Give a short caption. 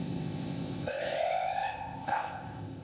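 Police car siren giving a short chirp.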